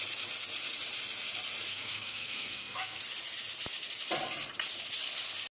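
Pressure cooker hissing steadily as steam escapes through the weighted valve on its lid; the hiss stops abruptly near the end.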